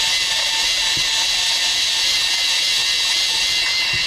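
Kyocera Samurai Z2 film camera's built-in electric motor whirring steadily with a high-pitched whine.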